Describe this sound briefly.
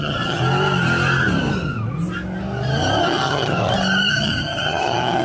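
A car doing donuts.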